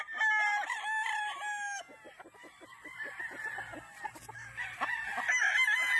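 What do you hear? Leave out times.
Many gamefowl roosters crowing, the crows overlapping one after another, with some clucking.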